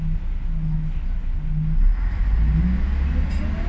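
Interior of an Ikarus 280 articulated bus under way: steady low diesel and road rumble, and from about two seconds in a whine from the ZF gearbox and axle that rises in pitch as the bus gathers speed.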